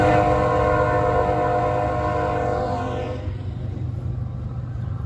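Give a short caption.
CSX freight train passing close by.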